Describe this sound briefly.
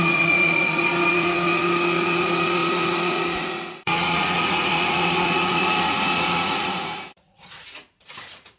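Bosch ProPower electric meat grinder motor running steadily while grinding pork.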